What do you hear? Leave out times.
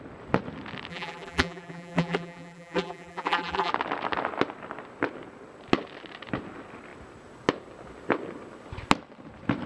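Aerial fireworks shells bursting.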